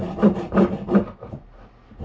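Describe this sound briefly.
Hand saw cutting off the protruding wooden wedge at the top of an axe eye, to trim it flush with the head. Quick back-and-forth strokes in three runs.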